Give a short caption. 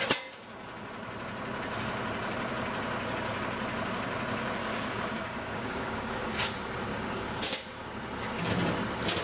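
Freightliner Condor front-loader garbage truck's diesel engine idling steadily, with several sharp clanks and knocks from trash cans being handled and emptied into the Curotto-Can carry can on its forks.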